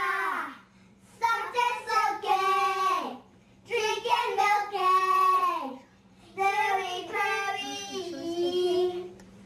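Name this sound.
child singing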